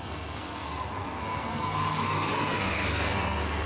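A vehicle passing on the road, its engine and tyre noise swelling as it approaches, over a steady low engine hum.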